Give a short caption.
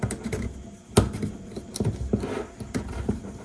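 Plastic screw lid being set on a glass Kikkoman soy sauce dispenser bottle and twisted on by hand.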